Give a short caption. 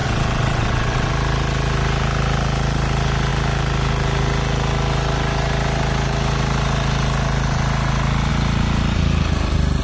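Texas Alligator 9DPE power weeder's engine running steadily at a constant speed as its rotor churns through a flooded paddy field.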